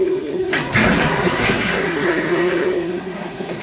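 Ride noise inside a VDL Citea SLE-129 Electric bus on the move: a steady hum under road noise, a sudden knock about a second in followed by a rush of noise that fades over a couple of seconds, and another knock right at the end.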